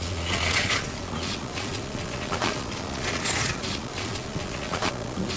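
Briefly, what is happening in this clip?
Dover sole skin being peeled off the flesh with a kitchen towel: faint, irregular rustling, crinkling and tearing scrapes as the towel grips and pulls the skin.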